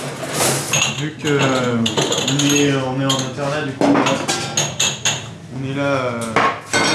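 Crockery, glasses and cutlery clattering as dishes are handled at a canteen washing-up station, with a couple of sharp clinks partway through.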